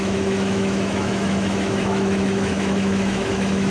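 Drinking-straw production machinery running with a steady hum: a constant low drone and a fainter higher tone over a continuous rushing noise.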